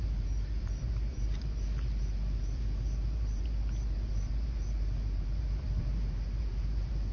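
A steady low rumble, with a faint high chirp repeating about twice a second through the first four seconds.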